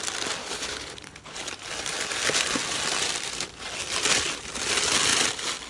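Tissue paper crinkling and rustling as it is pushed aside by hand, in uneven spells with brief pauses.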